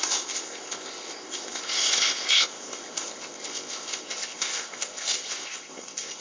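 Light metallic clinks and ticks of steel rebar and stirrups being handled on a beam cage, with a louder rasp and a sharp clank a little under two and a half seconds in.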